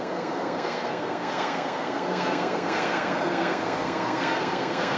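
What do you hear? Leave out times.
São Paulo Metro Line 1 train running into an underground station and slowing. A quick series of wheel clicks over the rails comes first.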